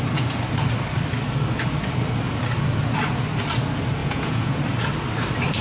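Scattered faint clicks and taps of fingers pressing and handling tape on a TV panel's flex cable, over a steady low hum.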